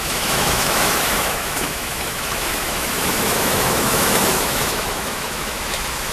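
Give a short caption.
Ocean waves washing in over a steady hiss of white noise.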